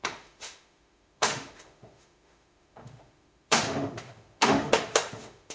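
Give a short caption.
A lump of wet clay slapped down hard onto a wedging board again and again as it is wedged and squared into a block.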